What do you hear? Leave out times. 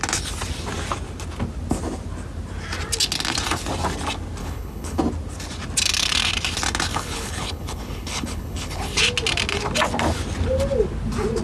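Pages of a hardcover book turned by hand.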